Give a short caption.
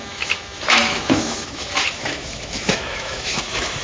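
A plastic bucket of seed grain being handled and hung on a hanging scale: scattered knocks and clinks.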